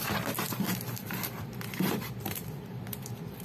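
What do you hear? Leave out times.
Plastic shrink wrap on a boxed card game crinkling and crackling as hands handle it and pull it off. The crackles are irregular.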